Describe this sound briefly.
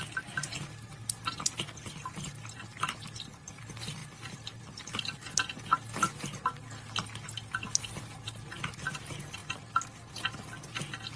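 Aquarium filter running: water trickling and dripping in irregular small drops over a steady low pump hum.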